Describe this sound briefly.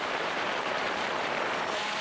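DJI Phantom 4 quadcopter's propellers and motors running in flight, heard close up from just beneath the drone as a steady hum of several tones, mixed with a dense rush of wind on the microphone.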